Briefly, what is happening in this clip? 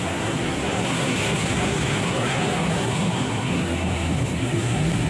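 A large coach bus driving past close by: steady engine and tyre noise that grows gradually louder, with some wind on the microphone.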